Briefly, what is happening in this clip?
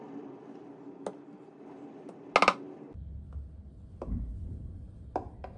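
Kitchenware clinking.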